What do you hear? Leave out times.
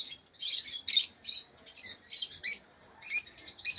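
A flock of caged lovebirds chirping and chattering, with many short, high calls overlapping almost without a break.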